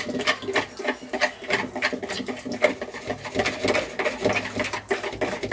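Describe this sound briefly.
Wire whisk beating wet cake batter in a plastic bowl.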